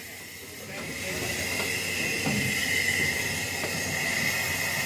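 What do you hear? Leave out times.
Steam hissing steadily from the Krauss-built narrow-gauge tank locomotive 'Zillertal' at close range.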